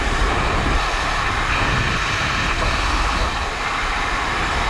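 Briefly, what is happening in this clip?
Strong wind rushing over a skydiver's action-camera microphone, a dense steady roar.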